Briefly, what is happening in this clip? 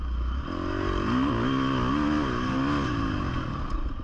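2020 Husqvarna FC 350 four-stroke single-cylinder dirt bike engine revving up and down again and again under throttle on the trail.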